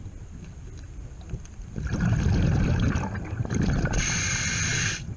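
Scuba diver breathing through a regulator underwater: a burst of exhaled bubbles rumbling for about two seconds, then a hissing inhale through the regulator lasting about a second.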